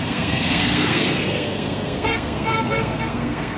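Street traffic: a vehicle passes close by, then a vehicle horn gives two short toots about two seconds in.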